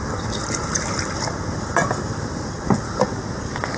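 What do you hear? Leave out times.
Curry simmering in a steel pot on a stove.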